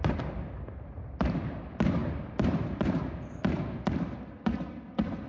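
Aerial firework shells going off in quick succession: about ten sharp bangs in under six seconds, each trailing off into a low rumbling echo.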